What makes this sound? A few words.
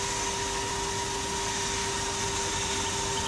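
polishing machine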